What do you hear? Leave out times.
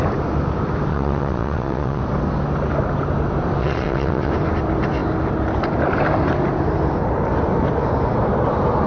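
Steady low rumble of outdoor background noise, with a few light clicks and taps now and then.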